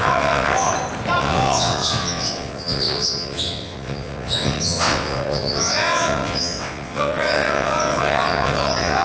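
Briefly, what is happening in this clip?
Basketball being dribbled on a hardwood gym floor amid shouting voices from players and spectators, echoing in a large hall.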